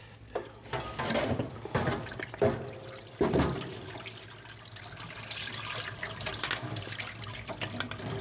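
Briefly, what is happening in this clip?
Tap water running into a small 5-litre oak barrel and sloshing inside as it is rinsed out, with several sharp knocks and splashes as the barrel is handled and tipped out over a steel sink.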